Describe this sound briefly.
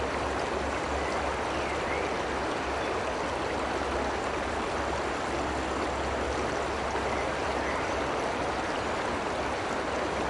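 Waterfall: water rushing in a steady, even wash with no breaks.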